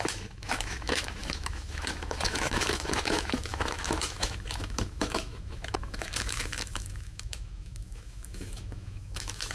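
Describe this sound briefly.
Clear plastic clamshell packaging and plastic bags of a frozen ramen kit being handled, crinkled and opened: scattered clicks and rustles with several louder spells of crinkling.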